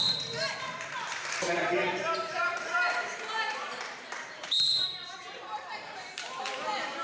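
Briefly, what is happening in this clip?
A basketball bouncing on a hardwood gym floor amid the voices of players and spectators echoing in the gym, with a few brief high squeaks.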